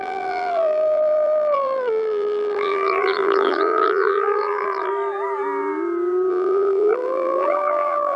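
Arctic wolves howling in chorus: several long overlapping howls that slide slowly up and down in pitch, with higher, broken yips and wavering notes mixed in around the middle and again near the end.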